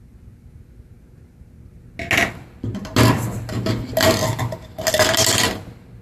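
Carbide bur and its clear plastic storage tube being handled as the bur is taken out: a run of rattling, scraping clatters of metal on hard plastic in about four bursts, starting about two seconds in.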